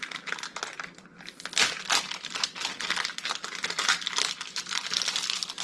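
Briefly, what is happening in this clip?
Block of cheese being grated by hand, with its plastic wrapper crinkling in the hand: a dense, irregular run of quick, scratchy strokes.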